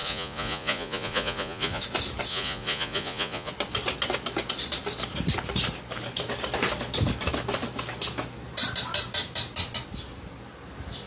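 Wire whisk beating a thin rice-flour batter in a stainless steel bowl: rapid clinking of the wires against the metal, with a louder, quicker run of clinks about nine seconds in before the whisking stops near the end.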